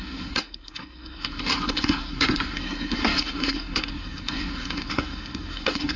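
Irregular sharp plastic clicks and taps, eight or so, as a rubber shoe is worked onto a Hayward Navigator pool cleaner's plastic body.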